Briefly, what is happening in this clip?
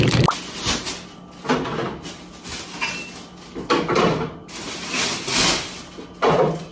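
Plastic snack bags crinkling as they are handled, over a steady hum from convenience-store refrigerated coolers.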